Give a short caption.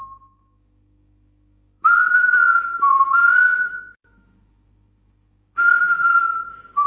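A whistled tune in four short phrases of held notes, each stepping up and down between a few pitches.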